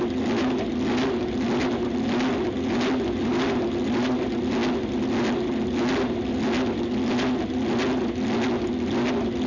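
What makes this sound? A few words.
car engine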